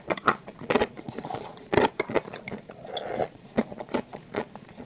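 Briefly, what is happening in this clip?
Close-miked chewing of a mouthful of blue Uzbek clay paste.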